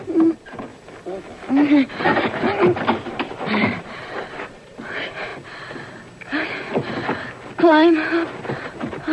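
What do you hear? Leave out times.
Voices without clear words: short pitched cries or laughs that rise and fall, coming in several bursts.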